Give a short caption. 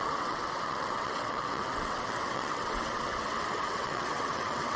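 Loud, steady rushing of a waterfall swollen by the monsoon.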